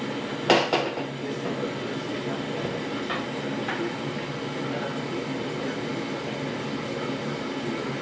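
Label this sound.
steady noise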